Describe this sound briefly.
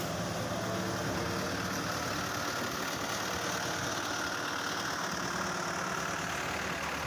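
Diesel engine of an old tandem steel-drum road roller running steadily at idle.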